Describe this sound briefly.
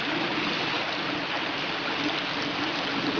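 Creek water flowing.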